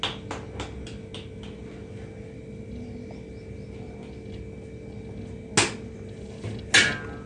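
Soft pats and light clicks of a ghee-greased semolina dough ball being pressed between the palms, then a few sharp knocks in the last few seconds, the loudest near the end. A faint steady hum underneath.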